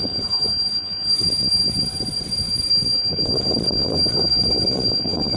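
Empty freight cars rolling slowly underneath as the train brakes toward a stop: a dense clatter of wheels and clanking car bodies and couplers, growing louder about halfway through. A steady high whine runs throughout.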